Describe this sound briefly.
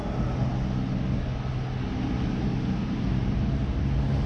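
Street traffic.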